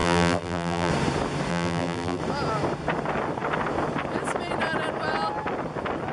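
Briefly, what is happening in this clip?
A towing motorboat's engine runs with a steady hum under wind buffeting the microphone and the rush of wake water.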